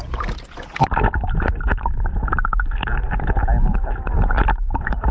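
Splash of a camera going into lake water about a second in, then muffled underwater sloshing and low rumble of water moving around the submerged microphone.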